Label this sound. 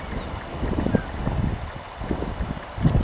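wind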